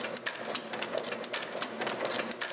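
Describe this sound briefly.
Artos CS-6-E wire cutting and stripping machine running, its mechanism making a fast, steady clatter of clicks over a low motor hum.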